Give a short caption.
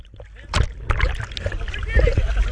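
Water splashing close to the camera at the sea surface.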